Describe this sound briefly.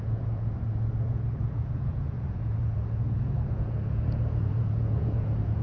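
A steady low rumbling hum, even in pitch throughout.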